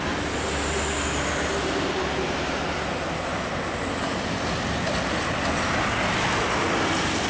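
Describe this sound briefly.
Steady road traffic passing close by: motorcycles, cars and heavy diesel trucks driving past in a continuous mix of engine sound.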